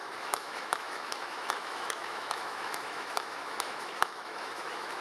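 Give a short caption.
Audience applauding steadily.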